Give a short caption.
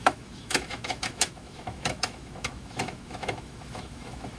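Ratchet socket wrench clicking in short, irregular runs as 10 mm mounting bolts are tightened.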